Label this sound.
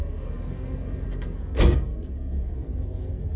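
bus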